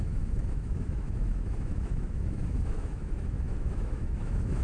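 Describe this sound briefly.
Steady wind rumble on a motorcycle rider's microphone at road speed, mixed with the bike's running noise.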